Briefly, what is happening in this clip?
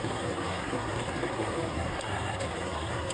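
Stainless-steel electric meat grinder running steadily under load, its motor giving a continuous hum as raw meat is forced through the grinding plate.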